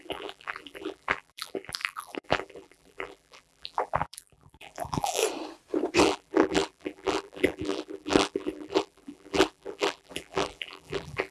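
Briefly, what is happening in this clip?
Close-miked chewing of a small yakgwa, a fried Korean honey cookie: a quick stream of crunchy crackles with wet mouth sounds, pausing briefly a few times.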